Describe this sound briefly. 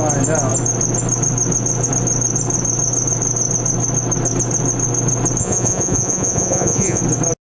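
A milling machine's end mill cutting a groove in aluminum bar over the motor's steady hum.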